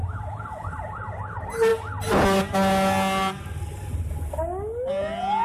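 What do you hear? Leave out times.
A military convoy passing: the deep engine rumble of a Stryker armored vehicle driving by.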